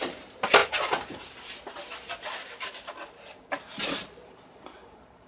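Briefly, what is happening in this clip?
A small dish and a plate knocking and scraping against each other and the countertop as the dish is turned upside down onto the plate, with cloth rubbing over it; a run of sharp knocks.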